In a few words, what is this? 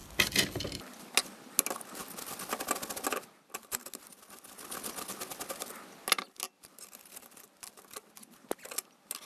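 screwdriver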